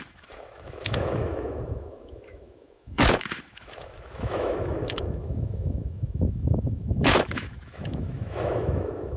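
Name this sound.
revolver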